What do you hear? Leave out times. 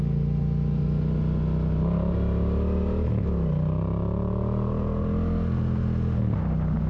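2019 Yamaha MT-07's parallel-twin engine through a Yoshimura R77 carbon-fibre exhaust, heard from the rider's seat. The engine note falls as the bike slows and runs low for a while.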